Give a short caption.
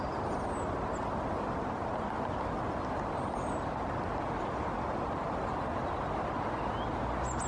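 Male great spotted woodpecker chiselling into a pine trunk to dig out a nest cavity: scattered, irregular taps of the bill on wood. Under them runs a steady low background rumble, and small birds give short high chirps now and then.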